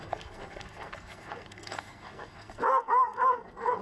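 A dog barks four times in quick succession near the end, loud and close. Before the barks there is scuffling and knocking of dogs on the move.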